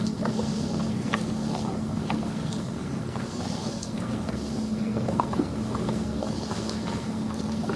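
Small waves lapping against a boat's hull in soft swells every second or two, with scattered light ticks and a steady low hum underneath.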